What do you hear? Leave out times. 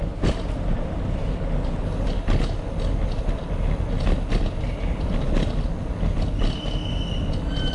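Steady low rumble of wind buffeting the microphone and rolling noise from a moving bicycle.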